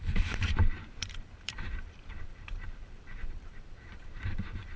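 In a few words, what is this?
footsteps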